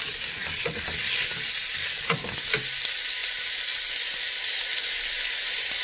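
Chopped red onions sizzling in olive oil in a stainless steel pot, with a wooden spatula scraping the pan a few times as they are stirred in the first three seconds; the sizzle then goes on steadily. The sound drops out for an instant near the end.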